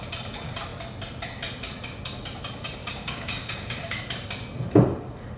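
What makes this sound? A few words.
whisk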